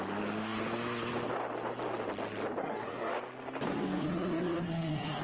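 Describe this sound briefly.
Several rally cars, one after another, their engines revving hard. The pitch climbs through quick gear changes and drops back each time the driver lifts off.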